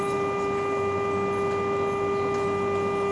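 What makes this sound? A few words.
departure buzzer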